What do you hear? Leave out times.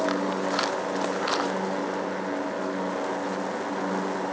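Petrol lawn mower engine running steadily under load while cutting grass.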